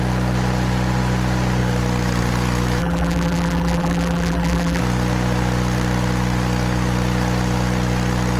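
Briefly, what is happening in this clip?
Miller Bobcat 250 engine-driven welder's engine running steadily.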